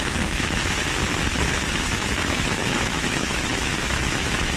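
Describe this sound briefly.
Heavy rain on a flooded road, a steady loud hiss.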